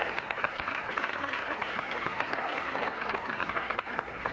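Audience applauding: a dense, steady patter of many hands clapping, thinning out right at the end.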